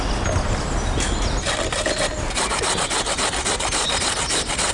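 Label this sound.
grater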